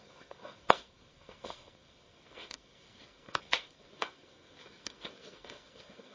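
French bulldog puppies playing with their toys: an irregular run of sharp clicks and knocks, the loudest about a second in and several more close together in the middle.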